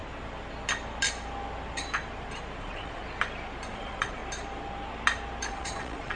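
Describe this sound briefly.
A metal utensil stirring minced garlic, lemon zest and lemon juice in a small glass bowl, clinking against the glass.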